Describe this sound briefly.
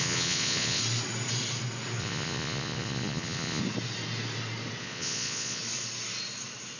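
A train's cars rolling past on the rails with high-pitched wheel squeal. The sound is steady.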